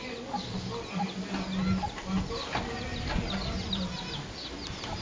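Chickens clucking, with many short high peeps falling in pitch, several a second.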